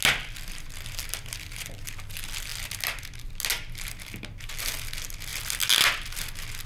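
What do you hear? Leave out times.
Clear plastic packaging bags crinkling and rustling as parts are handled and unwrapped, with several sharp, loud crackles spread through.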